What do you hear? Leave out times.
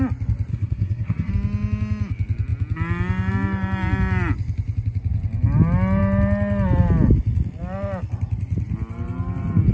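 Beef cattle mooing, about six long moos from several animals one after another over a steady low rumble.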